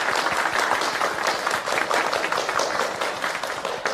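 A small group applauding: many pairs of hands clapping at once in a steady, dense patter.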